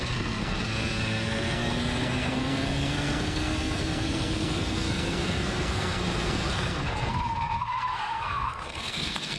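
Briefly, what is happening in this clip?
Racing go-kart engine running at high revs, its pitch falling and rising through corners.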